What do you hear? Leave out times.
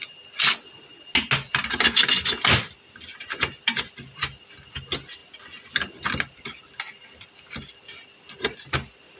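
Scattered clicks, knocks and light metallic clatter as a car stereo's sheet-metal CD drive mechanism is handled and fitted back onto the unit.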